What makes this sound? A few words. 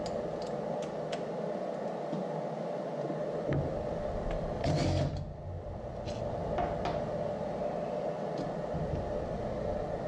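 impact driver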